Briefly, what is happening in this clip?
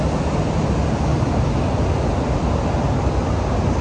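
Steady city traffic noise: a continuous low rumble of cars on the streets below.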